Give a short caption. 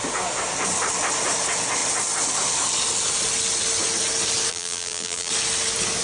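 Water spraying from a hand-held hose onto a wet dog in a stainless steel tub, a steady hiss with a faint constant whine underneath.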